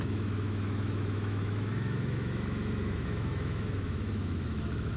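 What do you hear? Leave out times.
ATV engine running steadily, its revs rising and falling now and then.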